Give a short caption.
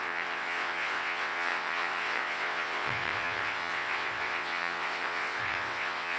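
Large audience applauding steadily.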